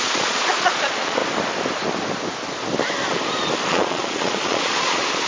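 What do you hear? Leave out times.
Ocean surf breaking and washing through shallow water.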